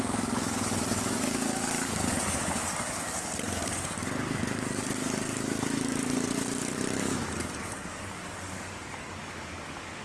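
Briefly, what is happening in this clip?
Yamaha MT-03's single-cylinder engine through a Takkoni aftermarket silencer, idling.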